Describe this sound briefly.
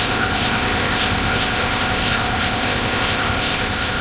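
HotTop 2K+ home coffee roaster running, its drum motor and fan humming steadily with coffee beans tumbling in the drum.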